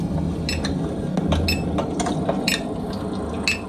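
Handheld GQ Geiger counter (nuclear radiation detector) clicking irregularly, about six sharp clicks in four seconds, each click a detected count, as it reads around 100 counts per minute. A steady low vehicle cabin rumble runs underneath.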